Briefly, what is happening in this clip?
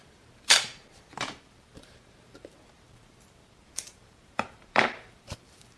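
Scattered sharp knocks and clicks, about eight in all, from handling things on a wooden workbench: a thin wooden stick laid down, scissors snipping ribbon and a ribbon spool picked up and set down.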